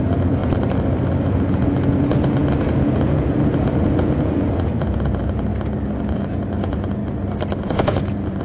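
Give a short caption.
Detroit Diesel Series 60 diesel engine of an MCI D4000 coach, heard from the rear seat inside the bus, pulling under way.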